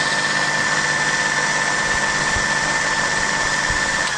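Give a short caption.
Angle grinder running with a DVD mounted on its spindle as a knife hone, a knife edge held to the spinning disc: a loud steady whine.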